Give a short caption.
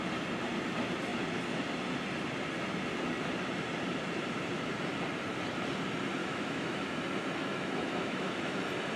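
Empty flat wagons with upright stakes, part of a freight train, rolling steadily past, their wheels running on the rails with a continuous even noise.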